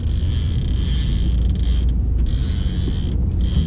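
Wind buffeting the microphone on an open boat: a steady low rumble with a hiss over it, dipping briefly a couple of times.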